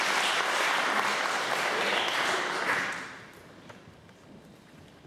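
Audience applauding. The applause dies away about three seconds in, leaving quiet room noise with a few faint knocks.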